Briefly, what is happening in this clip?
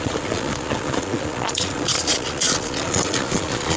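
Close-miked eating: chewing and biting into crunchy fried salted fish and raw vegetables.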